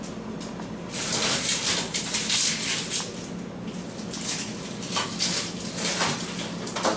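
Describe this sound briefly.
Rummaging in an open refrigerator freezer compartment.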